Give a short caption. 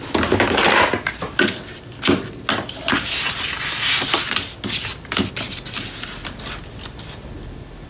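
Cardstock and double-sided score tape being handled on a craft table: irregular sharp clicks and taps with short rustles of paper and peeled tape liner.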